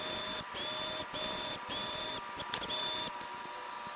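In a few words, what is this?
power tool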